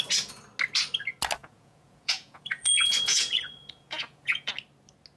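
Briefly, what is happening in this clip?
Budgerigars chattering and warbling in bursts of rapid chirps, with two short, clear whistled notes and a couple of sharp clicks.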